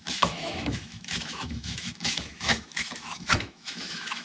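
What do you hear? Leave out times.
A 4-inch rubber RC tire being worked by hand over a 3D-printed plastic cone onto its wheel rim. Irregular rubbing and handling noise, with scattered small clicks as the rubber and plastic shift.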